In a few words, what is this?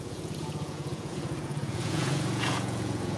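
engine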